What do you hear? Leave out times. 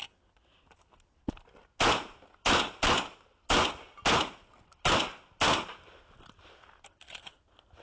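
Shotgun fired in two quick strings.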